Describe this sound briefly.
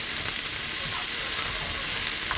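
Whole head-on shrimp sizzling as they fry in butter in a nonstick frying pan, stirred and turned with a wooden spatula. A steady hiss runs throughout, with scattered small pops and spits from the hot fat.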